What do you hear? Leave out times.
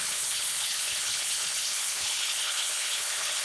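Angle grinder with a yellow abrasive disc running steadily against a steel ball-peen hammer head, sanding and polishing it: a continuous hiss of abrasive on metal over a faint motor whine that wavers slightly as the pressure changes.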